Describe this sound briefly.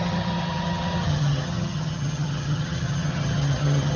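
Ditch Witch SK600 compact tool carrier's engine running steadily while driving a flail mower head through tall grass.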